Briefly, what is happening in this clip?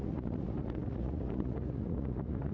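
Polaris RZR side-by-side driving steadily along a gravel road: engine running and tyres on gravel under heavy wind noise on the microphone.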